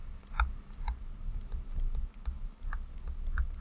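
A dozen or so faint, irregular clicks of a stylus tapping on a tablet screen while an equation is handwritten, over near-silent room tone.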